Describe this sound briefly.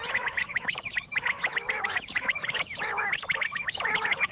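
Recorded common quail calls, a dense, continuous run of rapid chattering notes, of the kind played as a lure for quail hunting.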